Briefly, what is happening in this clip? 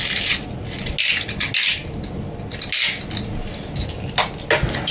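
Plastic Beyblade tops and launcher being handled: scattered sharp clicks and brief scraping rustles, several in quick succession.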